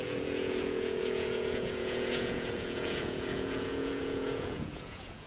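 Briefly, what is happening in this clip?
Diesel engine of a semi-truck tractor with straight exhaust stacks running hard as it pulls a trailer down the track. The engine holds a steady drone.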